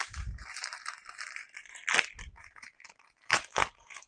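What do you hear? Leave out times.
Clear plastic packet crinkling as it is handled.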